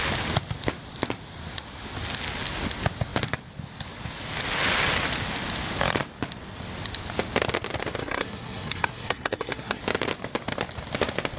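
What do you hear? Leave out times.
Aerial fireworks display: a rapid, unbroken string of bangs and booms from shells launching and bursting, several going off at once.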